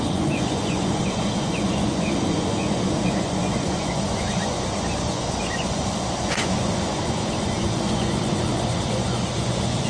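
A golf club strikes the ball off the tee with a single sharp click about six seconds in.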